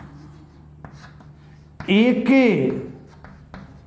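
Chalk writing on a chalkboard: short, faint scratching strokes and taps as a line of script is written. A man's voice breaks in for about a second midway.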